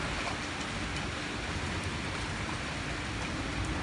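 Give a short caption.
Steady hiss of heavy rain falling on the water and pier roofs, with a speedboat's engine running low underneath as the boat manoeuvres slowly.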